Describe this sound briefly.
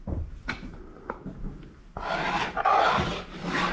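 Paintbrush scrubbing paint onto paper in quick scratchy back-and-forth strokes, in three spells with short pauses between them.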